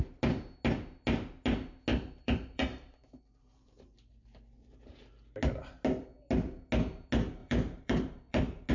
Sound effects > Objects / House appliances
TOOLHand-Samsung Galaxy Smartphone Hammer, Hammering A Nail, Pounding Nicholas Judy TDC
A hammer pounding and hammering a nail.
pound, nail, foley, Phone-recording, hammer